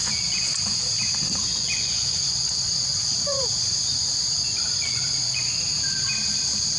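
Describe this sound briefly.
Steady, high-pitched drone of insects, such as crickets or cicadas, over a low rumble.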